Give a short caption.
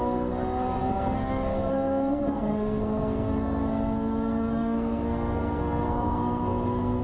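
A 2000 Integra Type R's 1.8-litre VTEC four-cylinder at full throttle on a quarter-mile drag run, heard from inside the cabin.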